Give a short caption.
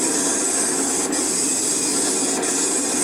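Paint spray gun spraying roof tiles.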